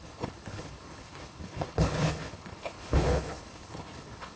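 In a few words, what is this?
embroidery needle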